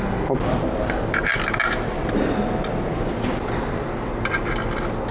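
Hand work on a car transmission's underside: a few sharp metallic clicks and clinks of parts and tools being handled, the loudest about a third of half a second in, a pair around one and a half seconds in, and a faint scatter near the end.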